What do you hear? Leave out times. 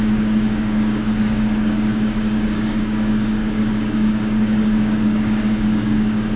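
Steady machine hum, even and unchanging, with a low drone and a mid-low tone held throughout.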